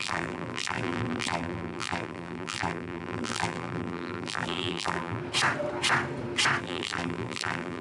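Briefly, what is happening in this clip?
Chef's knife cutting through an apple and knocking on a wooden cutting board.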